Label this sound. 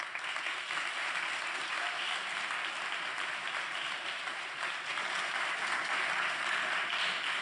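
applause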